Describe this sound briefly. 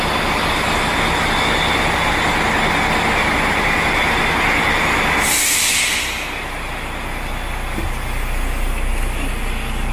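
Volvo D12 460 hp diesel engine of a Volvo FH12 tractor unit idling steadily, heard from inside the cab.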